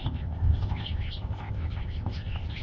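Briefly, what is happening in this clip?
A flock of budgerigars chattering, with many short, overlapping high chirps and squawks over a steady low hum.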